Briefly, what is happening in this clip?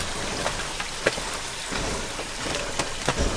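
Footsteps crunching on a rocky dirt trail with a dense crackle of small clicks and the occasional low thump of a canoe and packs being carried.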